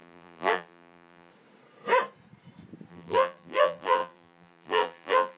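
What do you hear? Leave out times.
A shepherd-type dog barking at a front-loading washing machine as its drum turns: about twenty short, sharp barks, some single and some in quick runs of two or three.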